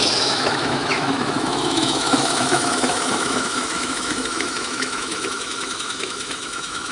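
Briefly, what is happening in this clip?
Small live-steam garden-railway locomotive running, a rapid, even mechanical beat of exhaust and wheels on the track.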